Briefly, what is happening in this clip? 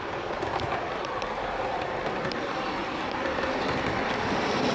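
HO-scale model KiHa 20 diesel railcar with a two-axle boxcar running along the track toward and past the microphone: a steady rolling hum with scattered sharp clicks from the wheels on the rails.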